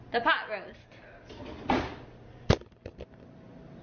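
A brief wordless vocal sound from a woman, then a single sharp knock followed by two lighter clicks, over a low steady hum.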